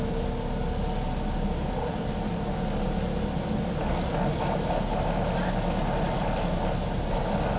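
Steady low rumble inside a moving BKM 321 trolleybus, from its running gear and electric traction drive, heard from the passenger cabin.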